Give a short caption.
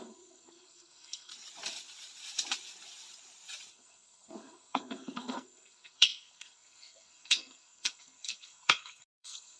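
Handling and digging noises in wet clay: a gold pan and shovel set down, scraping and squelching of mud.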